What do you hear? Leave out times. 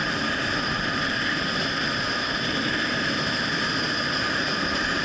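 Wind rushing over an action camera's microphone during a fast downhill ski run, mixed with the hiss of skis on packed snow.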